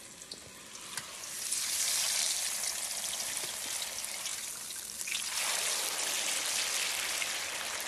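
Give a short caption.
Cut potatoes dropped into deep-fryer oil at 350 degrees, the oil sizzling and bubbling loudly.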